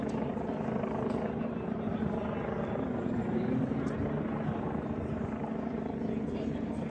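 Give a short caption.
Helicopter overhead, a steady drone, over the chatter of a crowd.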